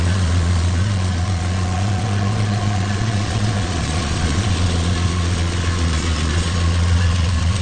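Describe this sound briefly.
CN diesel freight locomotives passing close by, their engines running with a steady low drone under the rumble of the train rolling over the rails.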